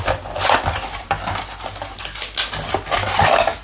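Cardboard packaging and paper leaflets being handled: irregular rustling and scraping as the box's inner flaps are opened and the booklets are slid out, with a few louder scrapes.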